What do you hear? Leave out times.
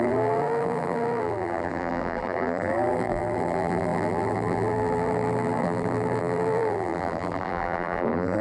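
Stihl FS 55 brushcutter's small two-stroke engine running under load while its nylon line head cuts grass.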